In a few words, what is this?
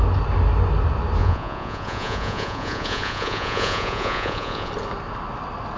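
water pouring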